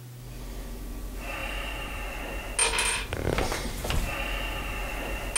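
Plastic toiletries handled on a bathroom sink: two short clattering knocks, about two and a half seconds in and near the end, over faint room tone.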